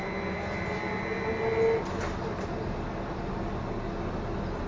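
Moving trolleybus heard from inside the cabin: a steady road rumble with a high, steady electric whine that cuts off about two seconds in, just after a brief louder tone.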